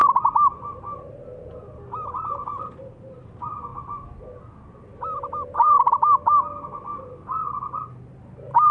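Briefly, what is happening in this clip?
Zebra doves (perkutut) cooing.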